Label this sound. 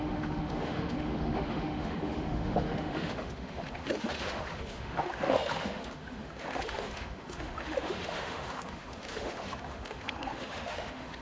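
kayak paddle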